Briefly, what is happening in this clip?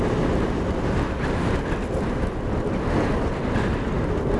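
Yamaha Aerox scooter's single-cylinder engine running steadily at cruising speed, mixed with heavy wind rush over the camera microphone.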